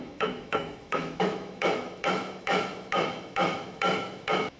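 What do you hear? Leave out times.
Hammer blows on a steel drift, driving a bearing and its machined housing down onto a steel final-drive shaft.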